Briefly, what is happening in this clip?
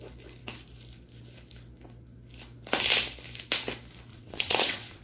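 Packing tape being peeled and ripped off a tightly taped, plastic-wrapped parcel, with steady crinkling of the plastic.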